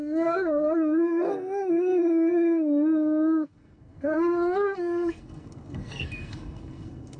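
Irish Wolfhound howling ("singing"): one long howl with a wavering pitch lasting about four seconds, a brief break, then a second, shorter howl, after which the howling stops and only a quieter noisy sound is left.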